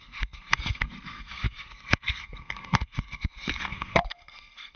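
Handling noise on a GoPro camera: a rapid, irregular run of knocks, thumps and rubbing against the housing as it is gripped and moved. The noise stops about three and a half seconds in.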